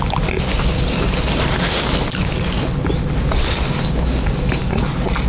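Close-miked eating sounds: chewing and breathing, with a paper napkin wiped across the mouth at the start. Several short hissy breaths or rustles and scattered small mouth clicks.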